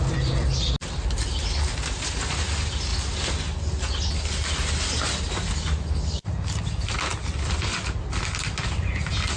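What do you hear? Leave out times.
Outdoor ambience: a steady low rumble with scattered short, high chirps or rustles. The background changes abruptly at several cuts.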